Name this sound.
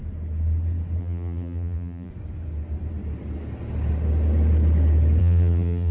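car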